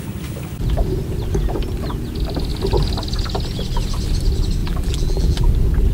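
Bundles of long grass stems rustling and knocking against bamboo slats as they are handled and laid out on a bamboo platform, with many small clicks and knocks. A rapid high-pitched trill runs for about two seconds in the middle and starts again near the end, over a steady low rumble.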